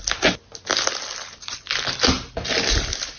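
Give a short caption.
Hands squishing and stretching glossy slime mixed with foam beads.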